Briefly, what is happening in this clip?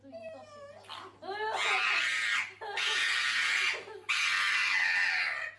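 A golden retriever whining in several falling-pitched cries.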